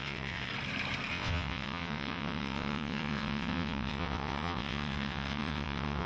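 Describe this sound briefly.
Spring water pouring from a pipe spout and splashing onto rocks and ground below, a steady rushing splash.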